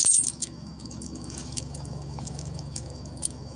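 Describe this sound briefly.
Metal ID tags on a dog's collar jingling as the dog moves its head and rolls on the ground, in three short bursts.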